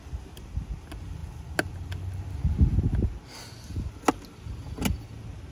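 Low rumbling handling noise with a handful of light, sharp clicks and taps as small iPhone parts and tools are handled on the work surface.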